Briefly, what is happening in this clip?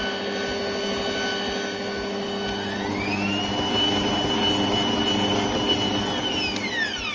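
Electric stand mixer motor running with its wire whisk, creaming butter and icing sugar.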